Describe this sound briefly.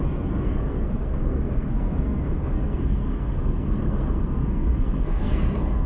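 Steady low rumble of tyres and engine from inside a moving car.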